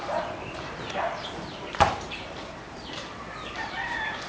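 Birds calling, short chirps scattered through, with a single sharp knock about two seconds in.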